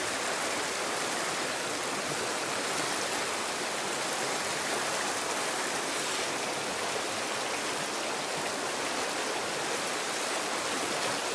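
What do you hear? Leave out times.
Mountain stream rushing over rocks.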